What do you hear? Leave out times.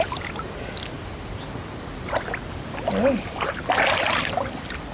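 Hands swishing and splashing through shallow water over a muddy bottom, in three short bursts.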